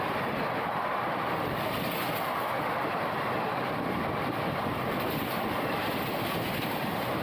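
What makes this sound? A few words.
passing train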